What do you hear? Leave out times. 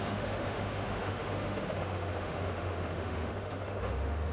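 Heavy diesel engines of a Komatsu D58P bulldozer and a dump truck running continuously.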